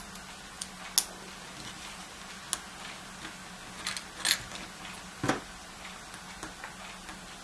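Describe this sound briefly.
A thin metal switch strip and a small screw being handled and screwed down into a wooden board with a screwdriver: faint, scattered small clicks and light scrapes.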